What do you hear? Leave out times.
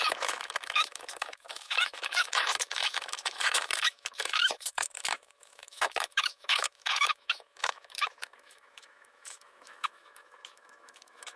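Hands working on a radio-controlled car's chassis and brushless motor: irregular clicks, taps and scrapes of small metal tools, screws and plastic parts.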